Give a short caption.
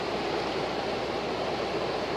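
A fast, shallow river rushing over a rocky riffle: a steady, even rush of water with no breaks.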